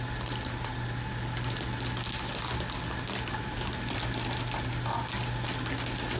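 Plastic food package being picked and pulled at to get it open: faint, scattered clicks and short crinkles over a steady low hum.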